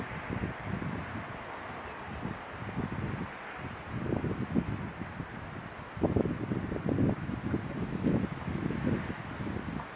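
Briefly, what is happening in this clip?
Wind on the microphone in irregular low gusts over a steady hiss of wind through the trees' leaves, with a man's voice talking underneath, partly masked.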